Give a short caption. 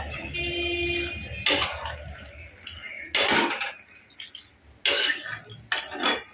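Chicken in masala sizzling in an iron kadai while being stirred.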